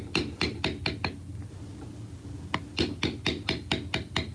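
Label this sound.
leather stamping tool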